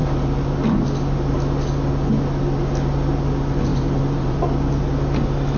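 A plastic spatula knocking and scraping inside a metal can of malt extract, with one sharper knock about a second in and a few faint ticks after it, over a steady low hum.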